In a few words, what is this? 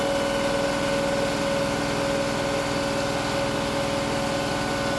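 truck engine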